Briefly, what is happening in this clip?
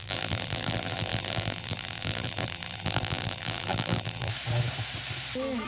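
Seasoned pork belly sizzling in a dry stainless-steel frying pan.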